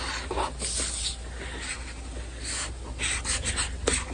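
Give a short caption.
Felt-tip marker scribbling on paper, faint irregular strokes as a shape is coloured in.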